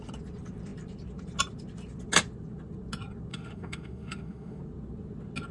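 A knife and then a spoon clicking and scraping against a glass mason jar while cutting and scooping the set fat off the top of chilled bone broth: scattered light clicks, the loudest about two seconds in.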